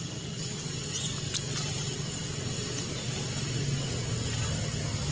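Steady low motor rumble, such as a nearby vehicle engine running, growing slightly louder in the second half, with a faint click about one and a half seconds in.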